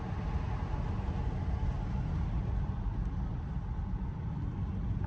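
Cabin noise of a Mercedes-AMG GLE 53 SUV driving with a window down: a steady low rumble of wind buffeting through the open window over tyre and road noise.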